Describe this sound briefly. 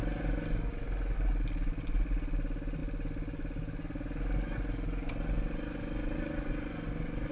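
Dirt bike engine running while ridden on a motocross track, its pitch rising and falling with the throttle, with wind noise on the helmet-mounted microphone.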